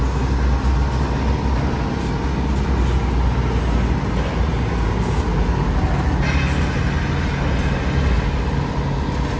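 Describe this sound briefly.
Vehicle engine idling steadily: a low, even hum with a faint steady whine above it.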